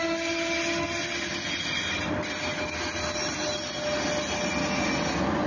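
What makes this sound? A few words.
freight train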